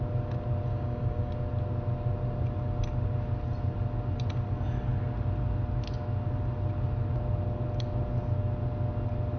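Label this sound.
machinery hum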